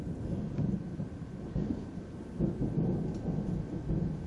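Thunder rolling in a long low rumble that swells and fades several times.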